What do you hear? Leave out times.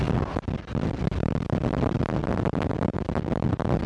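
Wind buffeting the microphone: a constant low rumble broken by many short crackling pops.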